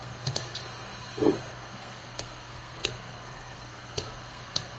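Computer mouse clicking: about half a dozen short, sharp clicks spread unevenly, some in quick pairs, over a faint steady low hum. A short, soft low thump about one and a half seconds in is the loudest sound.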